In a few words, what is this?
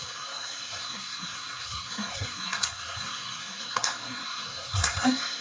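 computer mouse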